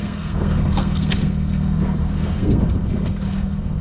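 Wind rumbling on the microphone and water splashing along the hull of a small outboard boat on open water, getting louder about half a second in, with a few light clicks.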